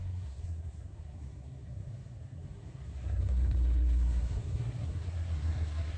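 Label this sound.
rumble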